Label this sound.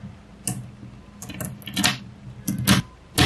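magnetic balls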